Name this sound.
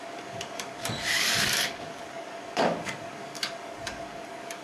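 cordless drill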